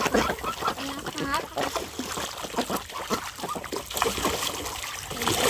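Domestic ducks swimming and dabbling in flowing water, giving short calls among irregular small splashes and the trickle of the stream. There is a louder splash near the end.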